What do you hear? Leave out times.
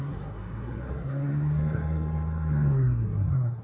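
Off-road vehicle engine revving up and falling back again and again under throttle, loud and close.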